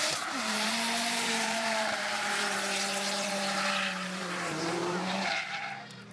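Audi five-cylinder engine held at steady revs while the car drifts, tyres squealing and skidding, with a short dip in revs near the end before the sound fades.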